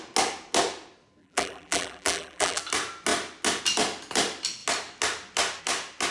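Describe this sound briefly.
Hand hammer pounding the bent metal chain case of a front-tine tiller against an anvil to straighten it.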